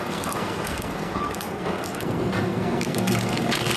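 Shop-floor background noise with plastic handling: a blue plastic shopping basket lifted off a stack, then scattered clicks and rustles, busiest near the end, as groceries in packaging are handled in the basket.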